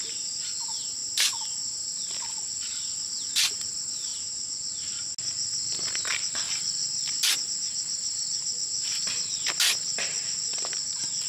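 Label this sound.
insects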